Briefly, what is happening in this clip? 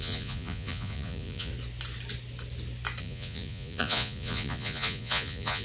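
Paper crackling with small irregular clicks and ticks as die-cut paper butterflies are pushed and picked out of the cut cardstock sheet with a small hand tool.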